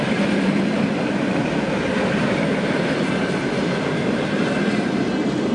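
ED4M electric multiple unit passing close by: steel wheels running over the rails with a steady loud rolling noise and a faint high whine over it. The noise eases slightly near the end as the tail of the train goes by.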